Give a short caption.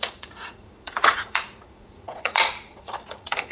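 Kitchen cabinet drawers sliding open and shut on their runners, with many scattered clicks, knocks and clatters of things inside being handled.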